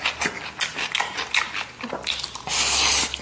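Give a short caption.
Close-miked eating: a man slurping mouthfuls of rice with chopped chitterlings and pickled vegetables into his mouth and chewing them, in several louder bursts of slurping and bites between stretches of chewing.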